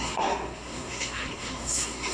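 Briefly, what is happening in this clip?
Light clinks and knocks of a steel food bowl on a tile floor as a cat paws and tugs at a large whole fish lying on it.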